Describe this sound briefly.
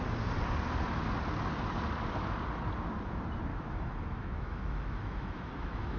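Road traffic around a roundabout: vehicles passing one after another, the engine and tyre noise swelling and fading.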